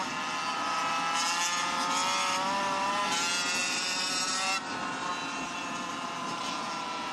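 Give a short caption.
Small two-stroke engine of a gas go-ped running hard at speed.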